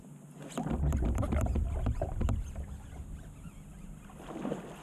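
A run of five or six sharp knocks and dull thumps on and around a kayak as rod and gear are handled, bunched in the first half, then only faint water and wind.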